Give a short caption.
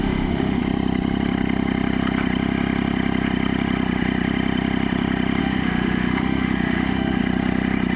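Motorcycle engine heard from a camera mounted on the bike.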